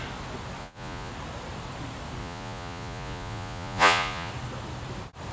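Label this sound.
impact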